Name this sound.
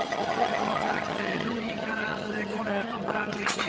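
rifle shots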